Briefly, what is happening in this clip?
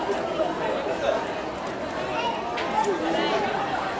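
Crowd chatter: many overlapping voices of spectators talking at once, steady throughout, with no single voice standing out.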